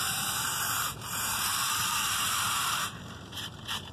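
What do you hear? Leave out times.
Small electric motors and gears of a motorized toy Cat skid steer whirring with a high buzz as it drives in sand, the pitch wavering up and down.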